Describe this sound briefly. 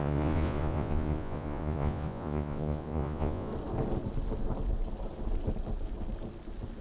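Thunderstorm: steady heavy rain.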